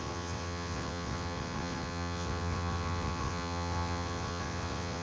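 City bus engine running with a low, steady hum that swells a little through the middle.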